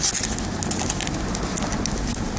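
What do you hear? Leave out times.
Foil wrapper of a Kinder Surprise chocolate egg being peeled off by hand, crinkling and tearing in many small crackles.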